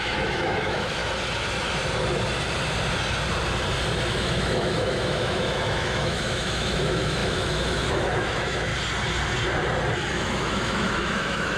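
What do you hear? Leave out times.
Abrasive grit blasting: a steady loud roar and hiss of compressed air and grit from the blast nozzle striking steel, stripping rust and paint from a mobile crane.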